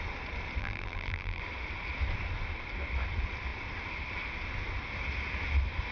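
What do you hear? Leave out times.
Whitewater rapids rushing loudly and steadily around an inflatable kayak as it runs the rapid, with a low rumbling buffet underneath.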